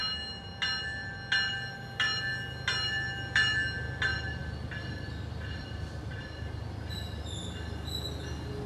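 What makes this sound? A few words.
train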